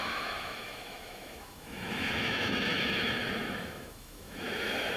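A woman's slow, deep breathing: two long audible breaths, each about two seconds, the second starting about four and a half seconds in.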